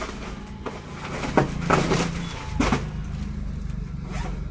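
Handling noise from a saree being taken out and shown: a few brief rustles and knocks, the loudest near the middle, over a low steady hum.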